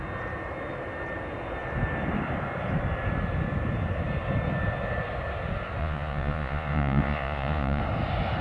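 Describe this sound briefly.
Jet airliner engines: a departing jet climbing away with a steady engine noise and a faint whine.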